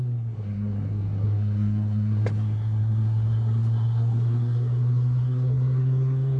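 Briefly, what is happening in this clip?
Tuned Audi S3's turbocharged four-cylinder engine heard from inside the cabin, pulling under load with its pitch slowly rising as the car accelerates.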